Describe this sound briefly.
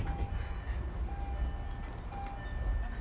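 Fujikyu 6000 series (ex-JR 205 series) electric train with a steady low rumble, heard on board.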